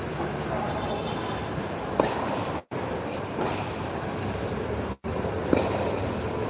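Tennis racket striking a ball twice, two sharp pops about three and a half seconds apart, over a steady background rumble.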